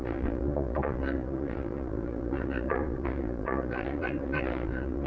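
Kitchen knife blade scraping the skin off raw carrots in quick short strokes, which come faster in the second half, with a few sharper ticks and a low thump near the end.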